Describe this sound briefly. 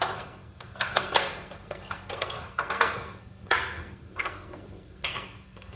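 Hex key working the bolts of an aluminium solar-panel mounting bracket: a run of irregular metal clicks and short scrapes as the key seats in the bolt heads and turns.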